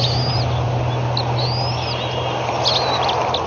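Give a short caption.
Many short, high-pitched bird chirps and calls, some rising and some falling in pitch, over a steady low hum and a background hiss.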